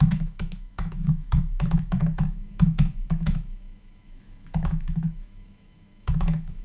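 Typing on a computer keyboard: runs of quick keystroke clicks, with a pause of about a second midway before the typing resumes.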